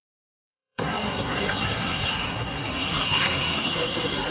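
About a second of silence, then the steady noise of city street traffic on a busy road.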